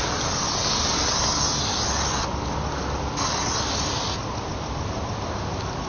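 Aerosol spray-paint can hissing in two bursts: a long one of about two and a half seconds, then a shorter one of about a second after a brief pause.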